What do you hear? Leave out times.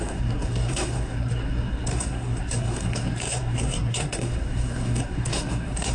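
Light clicking and rattling of the jointed track links of a Tamiya 1/16 M551 Sheridan RC tank as a run of track is handled and laid over the road wheels.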